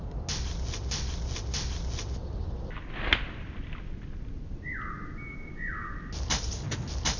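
Rustling and crunching in dry brush and leaves, in several bursts. About three seconds in comes a sharp crack, and just after the middle there are two short whistle-like calls.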